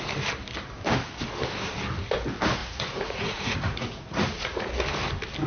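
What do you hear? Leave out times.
Rubber boots stepping on wet plastic floor sheeting while granular cleaning powder is scooped from a plastic bucket and scattered over a rug.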